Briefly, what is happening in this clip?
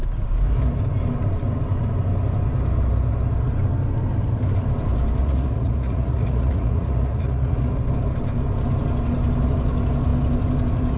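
Heavy truck's diesel engine running steadily, heard from inside the cab.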